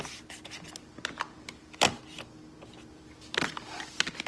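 Light clicks and taps of makeup items and plastic parts being handled in a plastic makeup organizer case, with a sharper knock about two seconds in and a quick cluster of clicks about three and a half seconds in.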